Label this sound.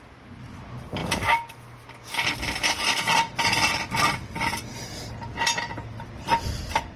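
jack stand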